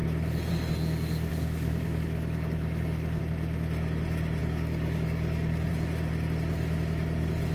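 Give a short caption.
Bobcat skid-steer loader's diesel engine idling steadily.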